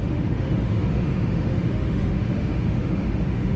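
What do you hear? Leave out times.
Steady low rumble of engine and tyre noise inside a moving car's cabin.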